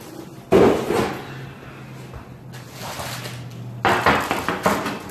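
A single sharp knock about half a second in as unboxing packaging is handled. Near the end comes a run of crinkling and rustling from a plastic accessory bag being picked up.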